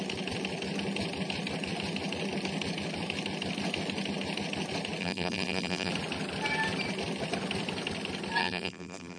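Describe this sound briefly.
Stationary engine on a tube-well drilling rig running steadily at constant speed with a rapid, even beat.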